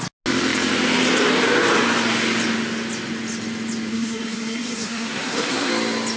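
An engine running with a steady hum. It cuts out for a split second near the start, then comes back and slowly fades.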